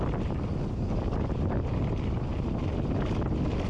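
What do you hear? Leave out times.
Wind rushing hard over the camera microphone of a mountain bike going fast down a dirt trail, steady and loud, with scattered short clicks and knocks from the bike and tyres over the ground.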